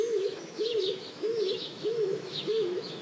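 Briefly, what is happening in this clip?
Birds singing.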